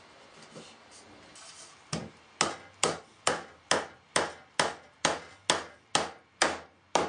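A mallet knocking on a pine board about twelve times, in an even beat of about two blows a second, each blow with a short ringing tail. The board is being tapped down into a notched joint.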